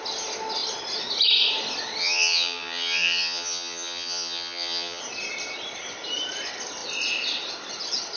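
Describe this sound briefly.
A busy chorus of birds: many short, high chirps and calls overlapping.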